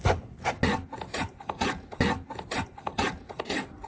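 Radish being sliced on a mandoline slicer: quick rasping strokes across the blade, about three a second.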